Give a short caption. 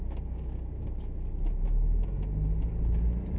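Car engine hum and tyre rumble heard from inside the cabin as the car drives along a city street.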